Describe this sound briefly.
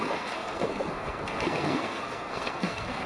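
Steady rush of river whitewater around a kayak.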